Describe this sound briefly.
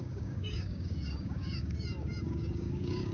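Several small motorcycle engines running close by, under the chatter of a crowd of men.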